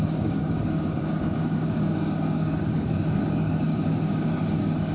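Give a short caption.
Diesel engine of a Komatsu PC350 LC excavator running steadily under hydraulic load with a constant, even hum while the boom is lowered and the bucket set on the ground to brace the machine for unloading.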